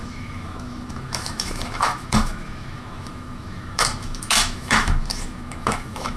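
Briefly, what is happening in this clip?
Hands opening and handling a trading-card box: scattered sharp clicks and taps of cardboard and packaging, about a dozen spread irregularly, as the lid is flipped open and the inner card box is lifted out and worked open.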